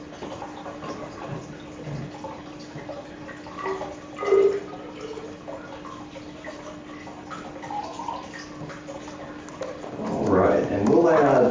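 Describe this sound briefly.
Silver nitrate solution being poured slowly from a beaker into a glass graduated cylinder: a faint trickle and drips of liquid, with a steady low hum underneath.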